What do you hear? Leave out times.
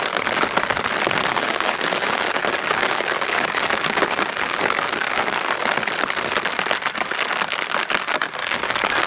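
Steady rain falling: a dense, even hiss flecked with fine crackling drop impacts.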